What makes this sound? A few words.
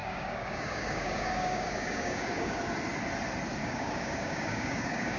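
road traffic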